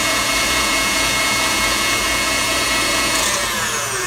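KitchenAid stand mixer running steadily with a motor whine as its beater creams butter, shortening and sugar in a glass bowl. A little over three seconds in it is switched off, and the whine falls in pitch as the motor winds down.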